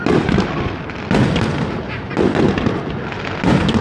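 Aerial fireworks shells bursting: four pairs of sharp bangs, about a second apart.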